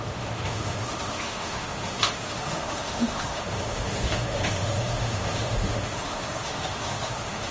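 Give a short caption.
Kitchen faucet running steadily into a stainless steel sink, with a few sharp clinks as the sink is scrubbed.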